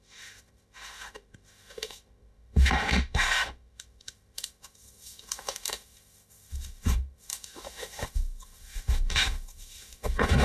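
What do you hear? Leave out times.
Hands playing with thick white slime and handling its plastic jar: crackling, tearing and clicking sounds in separate bursts.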